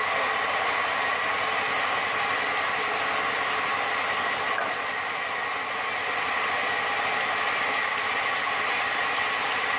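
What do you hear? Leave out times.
Log band saw mill running and sawing lengthwise through a log as it is fed past the blade: a loud, steady mechanical din with a high ringing tone.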